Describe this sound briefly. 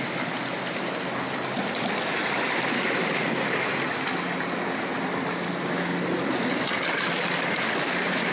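Sea water lapping and washing against rocks and a kayak hull, with a few louder splashes and one sharp click.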